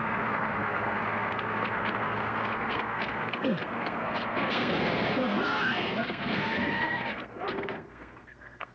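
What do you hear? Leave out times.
Dense, loud rattling noise of an old open touring car driving fast, with a few short gliding tones over it.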